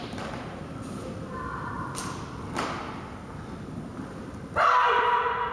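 A taekwondo form performed barefoot on mats. Sharp snaps and thuds of strikes and steps come about half a second, two and two and a half seconds in. About four and a half seconds in there is a loud sustained shout, the kihap.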